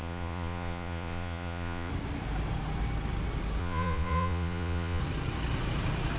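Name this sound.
traffic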